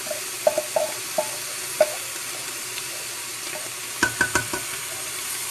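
Meat and bacon sizzling in an aluminium pressure-cooker pot as seasonings are scraped in from a frying pan with a wooden spoon. Scattered knocks come from the spoon and pan against the pot, with a quick run of ringing clinks about four seconds in.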